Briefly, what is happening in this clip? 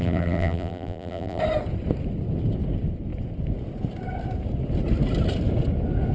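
Downhill mountain bike descending a dry, dusty dirt trail at speed: tyres rumbling over the dirt and wind rushing over a helmet-mounted camera.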